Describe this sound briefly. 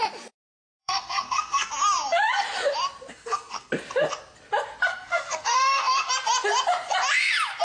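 Babies laughing, one clip after another, in repeated bursts of high-pitched laughter. Abrupt cuts break it, with brief silent gaps between clips.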